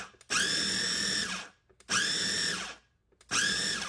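Food processor pulsing pineapple chunks in bursts of about a second each. The motor whines up to speed and winds down in the short gaps between pulses. It is pulsed rather than run on, to chop the fruit without pureeing it.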